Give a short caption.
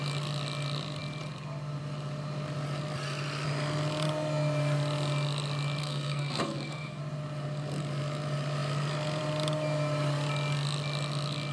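CAT 259D compact track loader's diesel engine running steadily as the machine travels and pushes gravel, with the tracks and bucket scraping through the stones in surges. A reversing alarm beeps at times.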